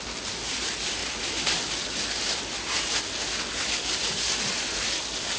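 Thin plastic bag crinkling and rustling as hands squeeze and knead the meat inside it, a dense run of small crackles.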